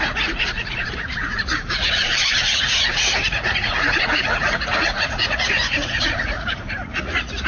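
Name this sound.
geese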